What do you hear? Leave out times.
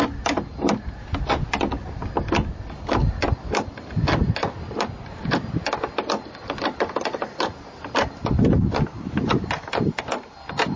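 Wrench and Allen key working the nut on a hood latch.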